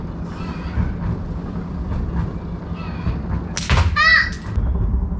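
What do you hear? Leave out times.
Slingshot shooting at a catch box.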